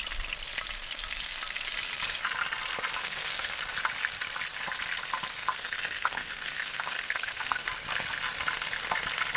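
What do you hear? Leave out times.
Sliced peppers, tomatoes, onion and a burger patty sizzling in a ridged grill pan over a campfire: a steady frying hiss with many small pops and crackles.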